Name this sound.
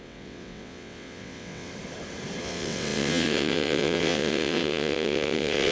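train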